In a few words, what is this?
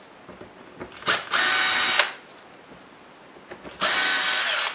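electric screwdriver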